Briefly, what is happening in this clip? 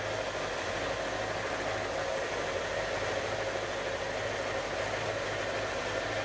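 Yamaha STR28 boat's inboard engine idling steadily, heard up close with the engine hatch open.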